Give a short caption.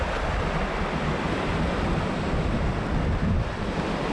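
Baltic Sea surf washing steadily onto a sand-and-pebble shore, with gusts of wind buffeting the microphone.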